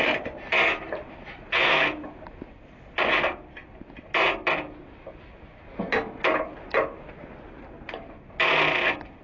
Sail boat Boom squeaking (contact mic)
Boom of a sail boat squeaking during navigation, recorded with a contact microphone.
Mono, contact mic (JrF)
boat, boom, contact-mic, field-recording, navigation, sail-boat, sailing, sea, squeaking